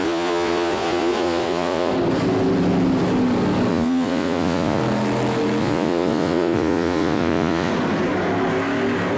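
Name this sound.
race car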